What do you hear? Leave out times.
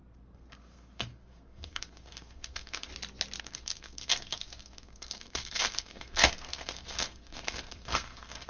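Foil wrapper of a pack of football trading cards being torn open and crinkled by hand.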